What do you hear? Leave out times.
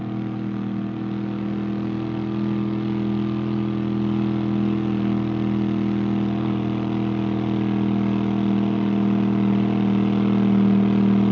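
Pulling garden tractor's engine running hard at steady high revs as it drags a weight-transfer sled, getting steadily louder as it comes closer.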